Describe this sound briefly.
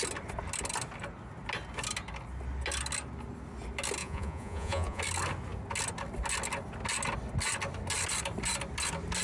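Hand socket ratchet on an extension clicking in short back-and-forth strokes while loosening an alternator mounting bolt.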